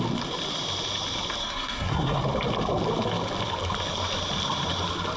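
Scuba diver's breathing through a regulator heard underwater: a rush of exhaled bubbles about two seconds in, lasting over a second, and another starting near the end, with a quieter hiss between.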